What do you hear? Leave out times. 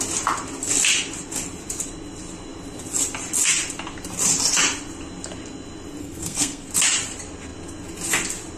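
Kitchen knife cutting and scraping ginger on a plastic chopping board, with garlic cloves and pieces clinking into a steel mixer-grinder jar: irregular clicks, taps and knocks.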